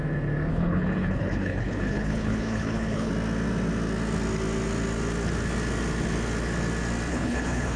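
Snowmobile engine running under throttle as the sled picks up speed, heard from the rider's seat; its note rises over the first couple of seconds, holds steady, and eases briefly near the end, with a constant rush of wind and track noise underneath.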